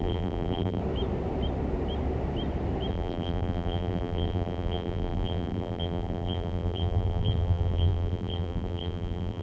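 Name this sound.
bird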